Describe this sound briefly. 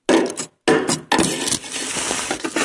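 Ribbed steel rod scraping and knocking inside a rocket stove's combustion chamber, against ash debris and the burnt, oxidised remains of a 5 mm steel plate that has gone brittle. A run of irregular clinks and scrapes.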